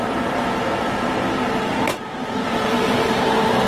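Cooling fan of a Hitbox Multimig 200 Syn inverter MIG welder running with a steady hum, with one sharp click about two seconds in.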